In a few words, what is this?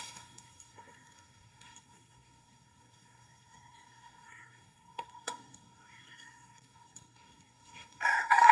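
rooster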